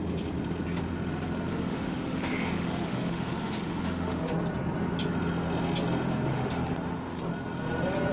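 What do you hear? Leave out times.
Tower crane hoist running with a steady low hum while lifting a load on its cable, with scattered sharp clicks.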